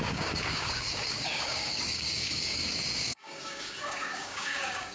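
Pool water splashing and running off a swimmer as he climbs out over the pool edge. About halfway through, the sound drops suddenly to a quieter background.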